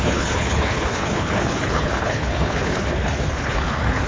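Steady outdoor background noise: an even hiss over a low rumble, with no distinct knocks or engine note standing out.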